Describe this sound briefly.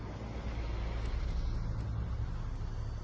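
Road traffic going by close at hand.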